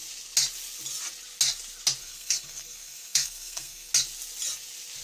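A metal spatula stirring onion masala as it fries in a black iron kadhai: a steady sizzle with sharp scrapes and knocks of the spatula against the pan every half second to second.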